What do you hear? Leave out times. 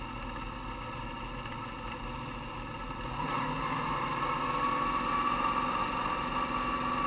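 Modified race car's engine heard from inside the cockpit, running hard at a fairly steady speed.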